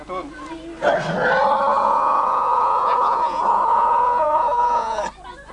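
A pig squealing as it is held down under poles and stuck for slaughter: one long, loud, strained squeal starting about half a second in and cutting off abruptly near the end.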